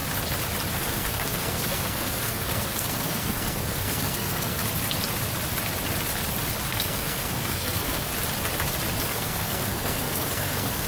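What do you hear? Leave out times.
Steady rain falling on a surface, an even hiss with scattered faint drop ticks.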